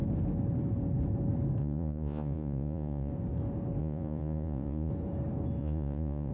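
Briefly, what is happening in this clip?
Cabin noise of a jet airliner taking off: the turbofan engines at takeoff thrust make a loud, steady rumble, heard from inside the cabin.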